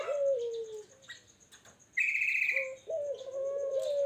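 Caged barbary dove (puter) cooing: a drawn-out coo with a rising start, at the beginning and again from about three seconds in. Between the coos another bird gives a short, rapid trill, the loudest sound, with faint chirping throughout.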